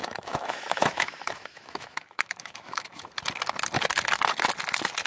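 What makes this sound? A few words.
plastic packaging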